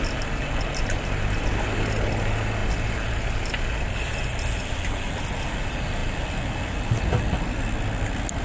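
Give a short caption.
Road traffic.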